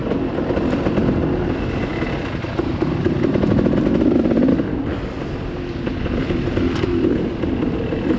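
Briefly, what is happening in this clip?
KTM 300 XC two-stroke dirt bike engine running at low revs on a trail ride, heard close up from a camera on the bike.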